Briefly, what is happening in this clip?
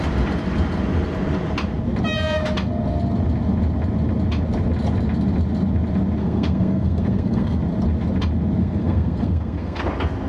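1958-built class E10 electric locomotive running through station trackwork, heard from the cab: steady running noise with a hum from the traction equipment and wheels clicking over rail joints and points at irregular intervals.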